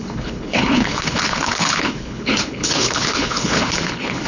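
A plastic Bugles snack bag crinkling and crackling as it is handled and a hand reaches in for chips, starting about a second in.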